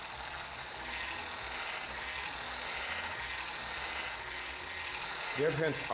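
Electric hand blender with a whisk attachment switched on and running steadily in a beaker of liquid, starting abruptly right at the beginning.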